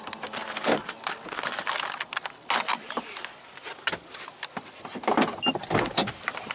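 Clicks, knocks and rustles of someone climbing out of a parked car, with the camera being handled and the car door opening.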